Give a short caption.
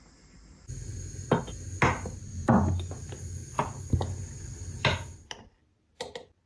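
A glass jar and ceramic pieces set down and shifted on a granite countertop: a string of sharp clinks and knocks, some in quick pairs.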